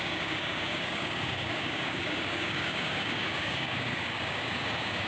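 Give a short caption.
Ballast hopper wagons rolling past on rails in a steady rumble of wheels on track.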